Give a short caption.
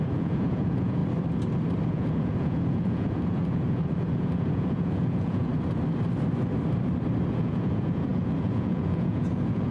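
Steady cabin noise of an Airbus A350-900 at cruise altitude: the low, even rush of airflow and engines, with a faint steady hum.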